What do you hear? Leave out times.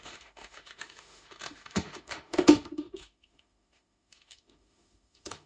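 Cloth wiping over a dresser top and plastic toys.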